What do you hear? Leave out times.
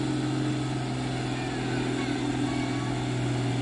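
Oliver 1800 farm tractor's six-cylinder engine running hard under full load while pulling a weight-transfer sled.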